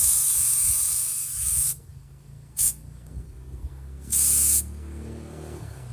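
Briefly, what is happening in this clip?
Aerosol spray paint can spraying in separate spurts after a quiet start.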